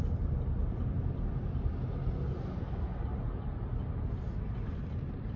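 Passing city road traffic, a bus and cars: a steady low rumble that eases a little toward the end.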